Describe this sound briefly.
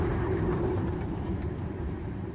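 Train running along the track.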